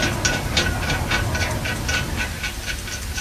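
Ratchet wrench clicking as a brake caliper bracket bolt is run in, about five even clicks a second, fading out about two and a half seconds in.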